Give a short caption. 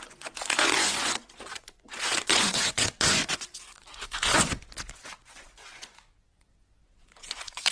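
Plastic wrapping and packing bags crinkling and rustling as they are pulled off a new snowblower.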